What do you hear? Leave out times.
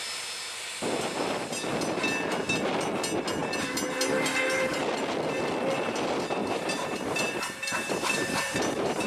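Steam locomotive No. 4960, a 2-8-2 Mikado, first standing with an even hiss of steam.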